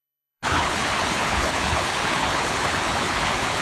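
A creek rushing over rocks: a steady, even rush of water that cuts in suddenly about half a second in, after dead silence.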